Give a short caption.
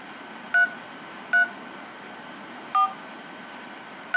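Phone keypad touch tones as a telephone number is dialled by hand: nine short two-note beeps at an uneven pace.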